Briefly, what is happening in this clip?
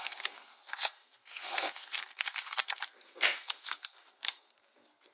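Close, irregular handling noise from a laptop being turned over, opened and moved about on a desk: scratchy rustling with many sharp clicks and knocks.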